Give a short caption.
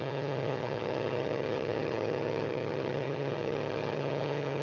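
An M35 army cargo truck and two Ford Power Stroke V8 turbodiesel pickups running hard and steady under load as they pull against each other in a tug of war.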